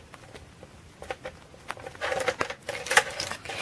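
Metal embossing stylus pressing and tapping dots into cardstock through a plastic scoring-plate template, with faint ticks. About two seconds in, the plastic template sheet is lifted and slid off, giving a louder rustle with sharp clicks.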